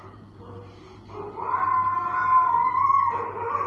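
Marker squeaking as it is drawn across a white board: one long, slightly wavering squeal of about two and a half seconds, starting over a second in.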